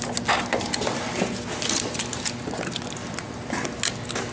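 Utility knife cutting through a rubber wire grommet, with irregular small clicks and scrapes of the blade and handling of the wires, over a faint steady hum.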